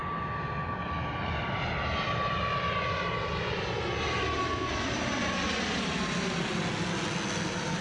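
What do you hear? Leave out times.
ATR twin-turboprop airliner on approach with gear down, flying low overhead.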